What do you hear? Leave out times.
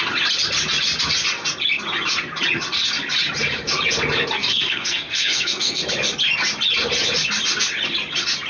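A flock of budgerigars chattering and warbling without pause, a dense mix of rapid chirps and squawks.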